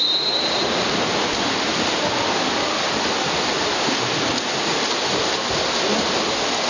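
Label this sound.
whistle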